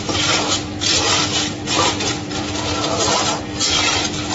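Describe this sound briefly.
Plastic film crinkling and rustling in short, irregular crackles as hands press a genoise sponge layer down into a film-lined cake tin.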